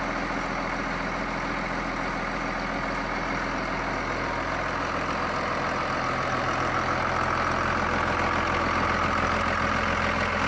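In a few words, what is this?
tractor engine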